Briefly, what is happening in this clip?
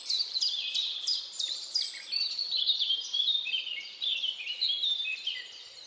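Several songbirds singing and chirping together.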